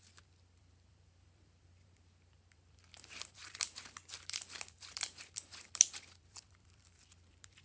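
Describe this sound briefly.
Glossy slime squeezed and kneaded by hand.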